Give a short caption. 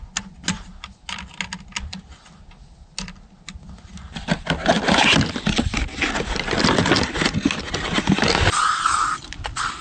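Scattered small clicks and crinkling rustles of gear being handled.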